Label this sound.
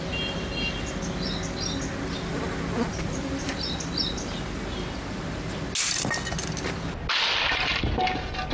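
brick impact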